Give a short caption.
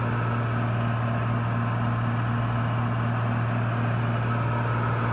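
Heavy diesel engine running steadily at a constant speed, an even low hum with no revving or breaks.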